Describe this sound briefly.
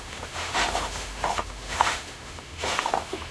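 Fabric rustling and scraping as a cotton bag with a WPC lining is handled, pushed out and shaped by hand, in irregular bursts.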